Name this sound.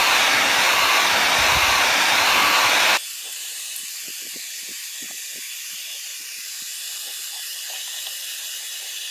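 hair dryer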